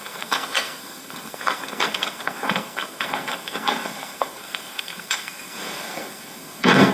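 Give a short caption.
Irregular clicks and light knocks of a Torx driver turning bolts and tapping against a VW 1.4 BCA's plastic air filter box.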